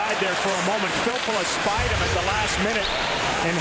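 Ice hockey arena crowd noise with sharp knocks from play on the ice, under a man's broadcast commentary. A low thud comes about two seconds in.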